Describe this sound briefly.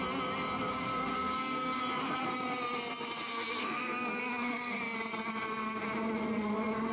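Several radio-controlled racing boats running at full speed together, their high-pitched motors overlapping and wavering in pitch.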